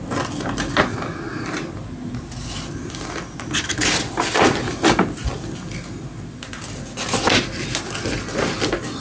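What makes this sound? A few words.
handling noise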